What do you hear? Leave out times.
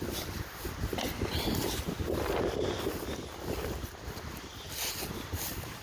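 Wind buffeting a phone's microphone, a rough low rumble that rises and falls, with footsteps rustling through long pasture grass.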